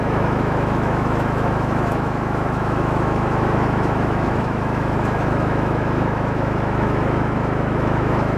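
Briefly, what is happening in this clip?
Riding lawn mower's engine running steadily as the mower drives across the lawn, a constant hum with no change in speed.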